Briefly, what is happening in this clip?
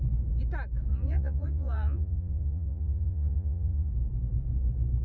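Steady low rumble of a car's road and engine noise inside the cabin while driving.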